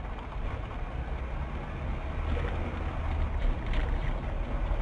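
Steady low rumble of a car's engine and tyres while driving.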